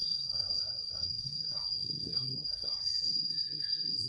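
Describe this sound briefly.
Rural outdoor ambience.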